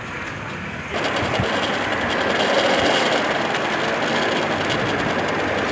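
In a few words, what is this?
rail trolley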